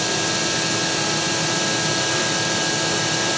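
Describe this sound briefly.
Large Shop Vac wet/dry vacuum running steadily, a motor whine over rushing air as it sucks through a long hose.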